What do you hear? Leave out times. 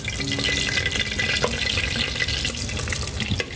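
Pork pieces frying in hot oil in a wok, a steady sizzle.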